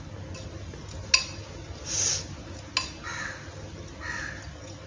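A spoon stirring chicken pieces coated in spices and sauces in a glass bowl: soft wet scraping swishes, with two sharp clicks of the spoon against the glass, about one and a half seconds in and again about three seconds in.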